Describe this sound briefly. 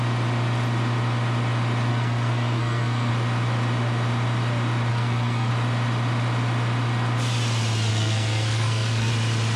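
Supercharged Detroit Diesel 4-71 two-stroke four-cylinder diesel running steadily under governor, driving a Frick circular sawmill blade.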